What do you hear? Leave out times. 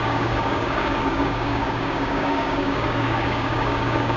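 Archdale 20-inch horizontal milling machine running under power on a test run of its just-rebuilt gearbox, freshly filled with ISO 32 hydraulic oil.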